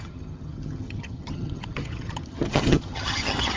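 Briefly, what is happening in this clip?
A largemouth bass hitting the lake water with a splash as it is tossed back.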